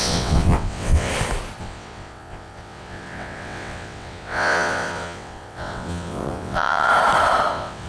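Clothing rustles with a few soft knocks as a woman shifts on a leather sofa, then two breathy sounds from her: a short one about four and a half seconds in and a longer, louder one about six and a half seconds in.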